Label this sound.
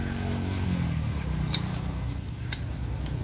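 cutting stems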